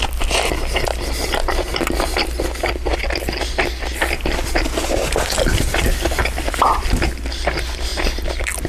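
Close-miked eating of a Burger King original chicken sandwich (breaded chicken patty, lettuce and tomato on a sesame bun). A bite is taken at the start, followed by steady chewing full of small crisp clicks and crunches.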